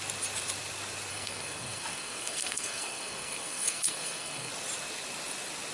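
Light clicks of a small metal hand tool and diecast parts being handled, with one sharper click about three and a half seconds in.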